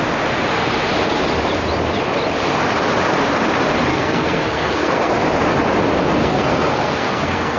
淺水灣, 三芝區, New Taipei City - Big Wave
Big Wave, Sound of the waves
Zoom H2n MS+H6 XY